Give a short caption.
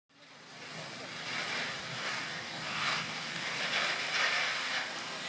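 Sound of a firefighting scene at a burnt-out poultry house: a steady rushing hiss that swells and eases, over a low engine hum, with indistinct voices.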